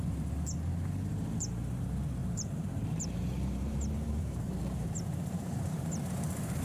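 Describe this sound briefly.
Kubota DC-105X rice combine harvester running loud and steady while cutting.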